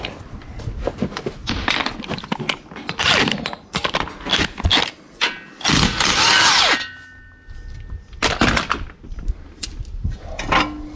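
Cordless drill-driver running in a short burst about five and a half seconds in, undoing a bolt at the exhaust mount of a small single-cylinder tractor engine. Irregular metal clinks and clanks of tools and exhaust parts being handled come before and after it.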